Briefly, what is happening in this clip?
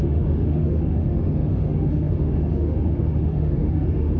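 Airbus A321-200 jet engines at takeoff thrust, heard inside the passenger cabin as a loud, steady roar over a heavy rumble during the takeoff roll.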